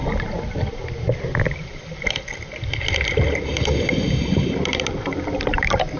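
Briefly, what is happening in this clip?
Scuba regulator breathing underwater: irregular bursts of exhaled bubbles gurgling and rumbling past the camera, with sharp clicks in between.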